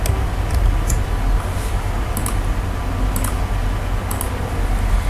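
Computer mouse clicking: a handful of sharp clicks, several in quick pairs, coming about once a second.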